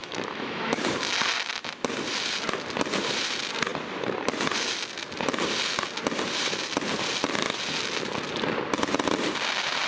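A 49-shot multishot firework cake firing a rapid, near-continuous run of shots, its bangs and pops following one another with only momentary gaps.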